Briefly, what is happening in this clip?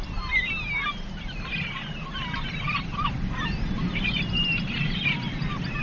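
Many birds calling over one another in short chirps and squawks, over a low steady rumble.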